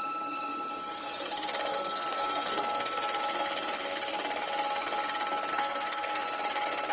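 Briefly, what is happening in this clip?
Wood lathe running with a steady motor whine while a hand-held turning tool cuts into the spinning log.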